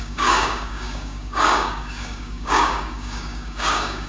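A man breathing hard from exertion during bodyweight squats, with four forceful breaths about a second apart.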